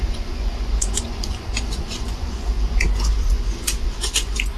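Scattered light clicks and taps as a Samsung smartwatch and its strap are handled and set on a tabletop, over a low steady hum.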